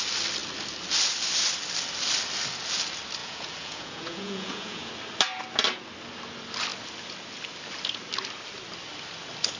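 Metal spatula clinking and scraping on a hot griddle, over a steady frying sizzle. A sharp clack about five and a half seconds in is the loudest sound.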